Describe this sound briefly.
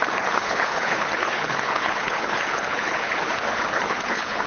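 Concert audience applauding.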